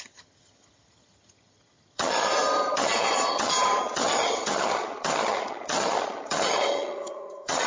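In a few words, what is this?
pistol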